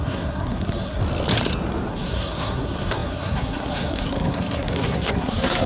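BMX bike rolling over rough concrete, a steady tyre rumble mixed with wind on the microphone. A few sharp clacks break through, the loudest about one and a half seconds in and another near the end.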